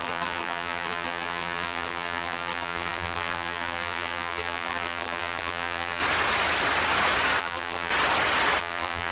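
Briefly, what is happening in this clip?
Hockey-arena crowd applauding steadily and at length.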